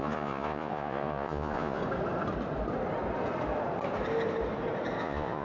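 Badminton rally: rackets striking the shuttlecock with sharp cracks, the loudest a little over three and a half seconds in, over a murmur of voices in the hall.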